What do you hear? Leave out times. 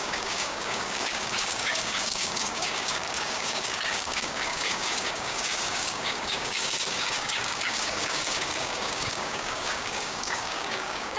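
Small dog playing wildly on a grass lawn, making short dog sounds, with scattered brief rustles and scuffs throughout.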